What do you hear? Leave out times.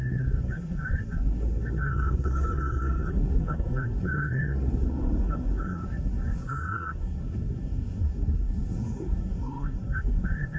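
A person whistling a tune in a single clear tone, phrases sliding up and down in pitch.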